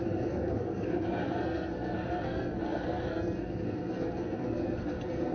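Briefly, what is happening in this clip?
Steady drone of an airliner flight simulator's cockpit sound, simulated engine and airflow noise in flight. Several steady hum tones hold unbroken throughout.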